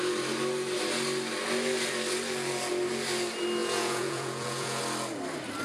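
Mud-run truck's engine running hard at steady revs, then dropping in pitch and climbing back again about five and a half seconds in.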